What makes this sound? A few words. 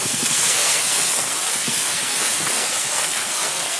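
ambient noise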